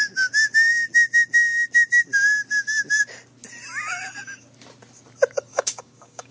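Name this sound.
whistling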